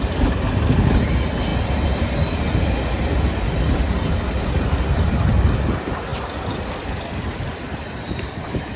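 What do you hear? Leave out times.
British Rail Class 108 diesel multiple unit drawing into the station, its underfloor diesel engines and wheels rumbling.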